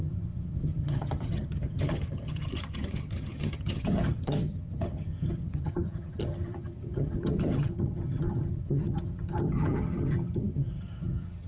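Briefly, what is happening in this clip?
Hands handling copper line fittings and foam pipe insulation at an evaporator coil: small clicks, taps and rustles.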